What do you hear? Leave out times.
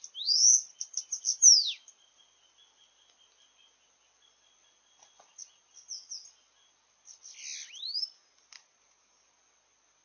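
Bananaquits singing: bouts of high, fast, thin notes with quick downward sweeps, coming in several spells with short silences between. A faint steady high tone runs underneath.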